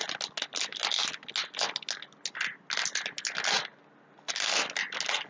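Foil Yu-Gi-Oh booster pack wrapper crinkling in the hands, a run of quick sharp crackles with a short pause about three and a half seconds in.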